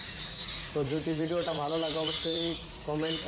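Caged parrots giving short, shrill squawks several times, over a man talking.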